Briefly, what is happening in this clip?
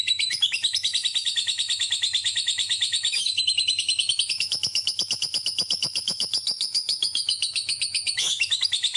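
Lovebird singing its ngekek: one long, unbroken, high-pitched chattering trill of very rapid repeated notes that never pauses. This is the 'ngekek panjang' long-duration trill that keepers prize in fighter lovebirds.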